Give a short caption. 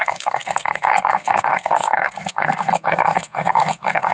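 Stone roller grinding chopped onion and garlic on a shil-nora grinding stone.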